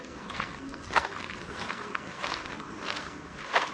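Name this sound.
footsteps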